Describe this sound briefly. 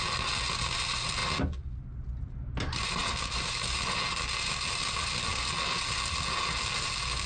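Wire-feed (MIG) welder running flux-cored wire.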